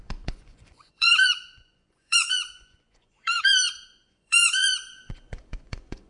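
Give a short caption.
An orange rubber stress ball squeezed and kneaded by hand: rapid clicking.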